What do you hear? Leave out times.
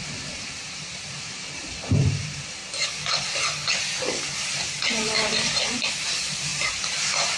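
Chopped onions frying in oil in a kadai, sizzling, while a metal spoon stirs them and scrapes against the pan.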